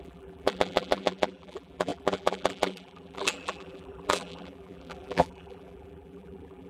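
Aluminum stick electrode tapped and scratched on the aluminum plate to strike an arc: a quick run of about a dozen sharp clicks and crackles about half a second in, then a few scattered ones, as the arc catches only for an instant and will not hold. A faint steady hum runs underneath.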